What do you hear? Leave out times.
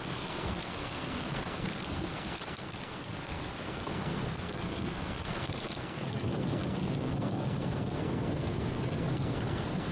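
Inside a car driving through rain, engine and road noise hum steadily.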